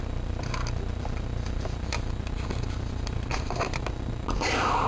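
A few small sharp plastic clicks from a toy helicopter being handled, two close together about three and a half seconds in, as its snap-in plastic missiles are worked loose from their mounts. A brief rustle of plastic follows near the end.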